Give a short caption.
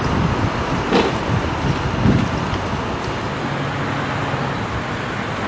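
Steady city street traffic noise, cars passing.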